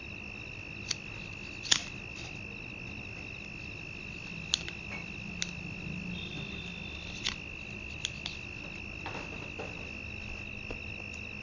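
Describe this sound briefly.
Crickets trilling in one steady high unbroken note: night-time ambience. A few sharp clicks and knocks stand out.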